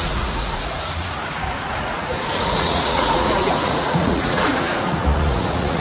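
Go-kart driven hard around an indoor track, heard from on board: a steady rush of running and wind noise, with tyres squealing in waves as it goes through the corners.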